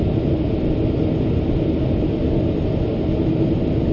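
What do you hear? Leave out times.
Boeing 747-400's General Electric CF6-80C2 turbofan engines at taxi power, heard from inside the cabin.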